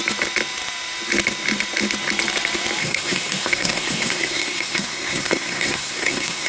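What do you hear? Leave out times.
Kitchen knife cutting raw chicken breast into bite-size pieces on a cutting board.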